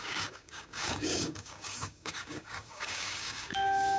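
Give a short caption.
Scrapbooking paper and sticker sheets being handled and slid over one another, a soft intermittent rustling.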